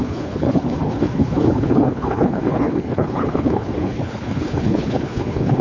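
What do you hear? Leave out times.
Wind buffeting the microphone on a moving motorcycle, with the bike's engine running underneath.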